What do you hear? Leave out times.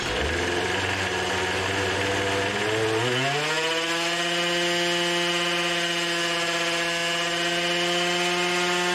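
Poulan Pro leaf-blower two-stroke engine running on nitromethane RC car fuel.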